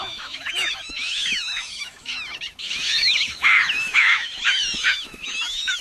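Gelada troop screaming and squealing in a squabble, many shrill calls overlapping, loudest about halfway through.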